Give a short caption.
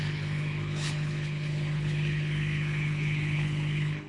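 Thomas washing vacuum cleaner's motor running with a steady hum and a faint hiss.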